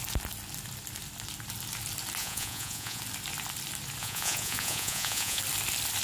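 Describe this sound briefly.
Freshly washed sliced onions sizzling and spattering in hot oil in a metal kadhai: the water on them makes the oil spit a lot.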